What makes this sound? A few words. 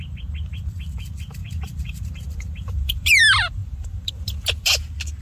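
monkey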